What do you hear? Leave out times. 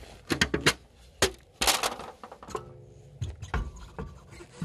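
Car wheels being handled by hand: knocks, scrapes and metallic clinks as an alloy wheel is pulled off the hub and a steel wheel on a studless winter tyre is lifted onto the wheel studs.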